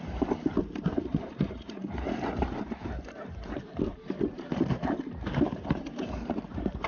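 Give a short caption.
A dog eating chunks of sausage right at the microphone: rapid, irregular chewing, smacking and snuffling, with its muzzle knocking against the wooden feeder.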